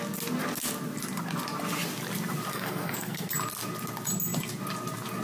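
Vizsla biting and chewing a dried duck jerky treat held in a hand: irregular crunches and sharp clicks of teeth, with light metallic jingles of its collar tag.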